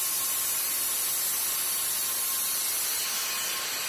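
Handheld circular saw of a track-saw system running steadily at full speed while its blade is fed very slowly through the plastic zero-clearance insert on its base, cutting the insert's kerf.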